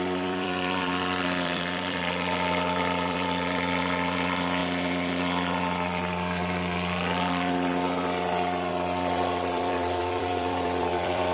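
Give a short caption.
Portable pulse-jet thermal fogger running steadily while it pours out insecticide fog, a constant loud drone with little change in pitch.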